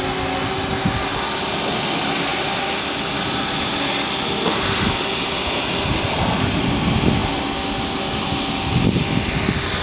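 Hexacopter's six brushless Turnigy Park 450 motors with Graupner 9.5-inch propellers buzzing in a hover, several high whines drifting up and down in pitch as the motors correct for the wind. A few low thumps of wind on the microphone, the loudest about nine seconds in.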